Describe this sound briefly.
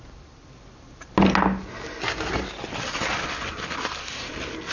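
Small metal clicks of a tool against a ceramic mug.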